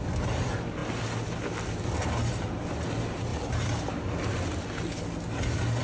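Hands crushing and squeezing loose powdered glitter gym chalk: a gritty, crumbly crunching that comes in uneven surges every second or so.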